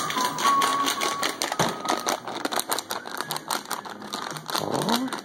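Plastic dog-treat bag crinkling and rustling in a hand: a dense, irregular run of quick crackles.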